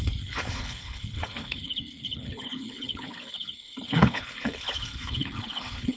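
A freshly caught carp thrashing and splashing as it is handled, with scattered knocks and one loud knock about three and a half seconds in. Short high chirps repeat faintly in the background.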